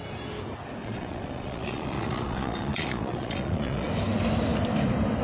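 A vehicle's engine rumbling and growing gradually louder, with a sharp click about two and a half seconds in.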